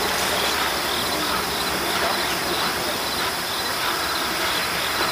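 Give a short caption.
Insects chirping in a steady, regular rhythm of short high pulses, over a steady low hum.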